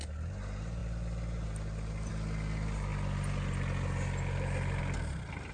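Gravely JSV utility vehicle's engine running as it pulls up close, growing steadily louder, then dropping back to a quieter idle about five seconds in.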